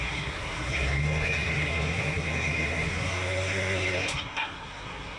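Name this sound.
motor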